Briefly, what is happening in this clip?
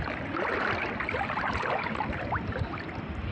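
Irregular sloshing and splashing of footsteps wading through shallow water, in uneven bursts that come and go, over a steady faint background hiss.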